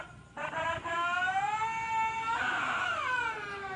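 A man's voice holding one long drawn-out shout. It starts about half a second in, gets louder midway and slides down in pitch near the end, an excited commentator's call as the attack reaches the goal.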